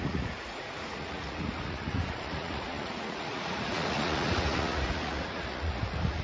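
Sea surf breaking and washing over a rocky shore, swelling to its loudest about three and a half to four and a half seconds in. Wind buffets the microphone in low rumbles near the start and again near the end.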